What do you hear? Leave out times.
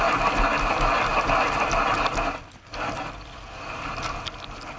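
Dishwasher wash cycle heard from inside the tub: the circulation pump and spray arms throwing water over the dishes and steel walls in a steady rushing spray.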